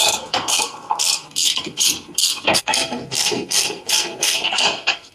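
Spanner ratcheting in quick, even strokes, a short click about two or three times a second, while undoing the bolts that hold a front wheel-bearing hub assembly to the steering knuckle.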